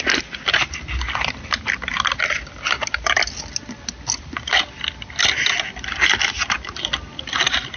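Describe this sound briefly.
Metal bangle bracelets handled close up, clicking and jangling against each other.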